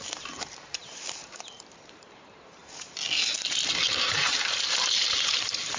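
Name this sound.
rustling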